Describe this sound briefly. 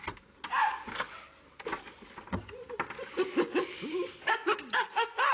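Small dog barking excitedly as its owner comes home.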